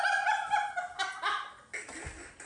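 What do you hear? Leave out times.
Shrill, high-pitched laughter in loud bursts.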